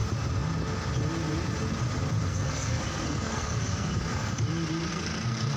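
A motor vehicle on the move: steady engine and road noise.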